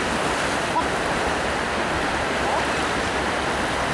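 Sea surf washing onto a beach: a steady rush of waves, with a short high-pitched call about a second in and a fainter one near the three-second mark.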